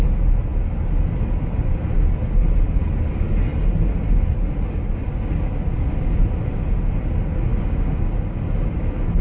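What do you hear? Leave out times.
Steady road and tyre noise heard inside a car cruising at highway speed, a low rumble that stays even throughout.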